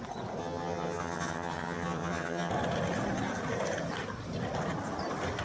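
Surfskate wheels rolling over rough asphalt, a steady rushing noise that swells and eases as the board is pumped and carved.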